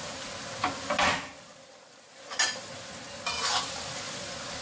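Chicken, mushrooms and carrots sizzling in a hot stainless steel wok as a metal spatula stirs and scrapes through them, with a few sharp clinks of the spatula on the wok, the loudest about a second in. The sizzle drops away for about a second near the middle before the stirring resumes.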